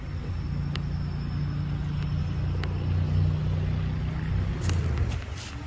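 Steady low engine hum of a parked sheriff's SUV idling close by, which drops away about five seconds in.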